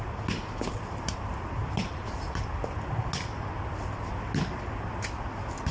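A football being juggled: a string of sharp, irregularly spaced thuds as the ball is kicked up again and again, the loudest about four and a half seconds in.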